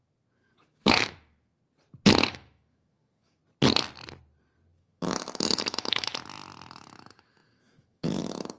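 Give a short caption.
Farting from an upset stomach.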